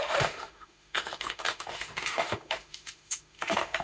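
Light, irregular clicks and rustles of merchandise packaging being handled while an item is picked up and unwrapped.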